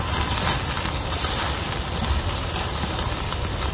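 Meat kebab skewers sizzling steadily over the flames of a gas grill.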